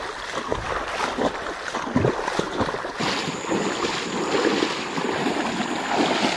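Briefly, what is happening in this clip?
Water splashing and sloshing in an uneven rush.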